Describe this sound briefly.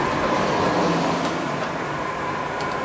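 1989 Toshiba traction elevator stopping at a floor and its doors sliding open.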